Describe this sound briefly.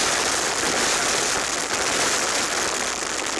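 Shark Lift-Away DuoClean upright vacuum running steadily with a loud, high hiss while it sucks up a spill of confetti from a hard floor, the pieces crackling and rattling as they are drawn into the clear dust cup.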